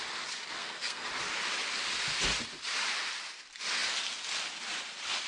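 Dry, brittle flakes rustling and crackling as they pour out of a large woven plastic sack and are stirred on a heap, with a single thump about two and a half seconds in.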